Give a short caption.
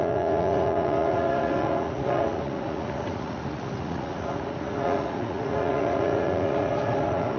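Nathan K5LL five-chime air horn on an LIRR EMD DE30AC diesel locomotive sounding for a grade crossing.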